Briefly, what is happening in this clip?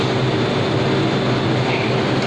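Steady drone of running food-processing machinery: a constant mid-pitched hum over a low, even rumble.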